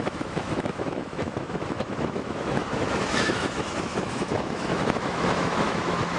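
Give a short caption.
Wind rushing over the microphone with steady road and engine noise from a moving car on the road.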